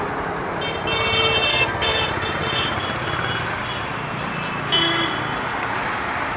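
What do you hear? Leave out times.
Steady city street traffic.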